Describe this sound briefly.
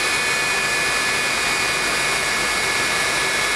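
Jet engine of the Bone Shaker jet semi truck running with a loud rushing roar.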